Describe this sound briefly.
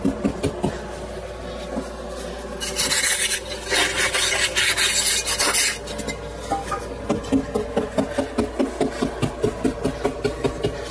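Wooden mallet pounding damp refractory castable down into a furnace base ring to pack it.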